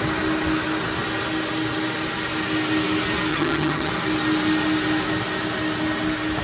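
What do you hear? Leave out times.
Vacuum cleaner running steadily while a car's interior is vacuumed: an even hum under a broad hiss, with no change in pitch or level.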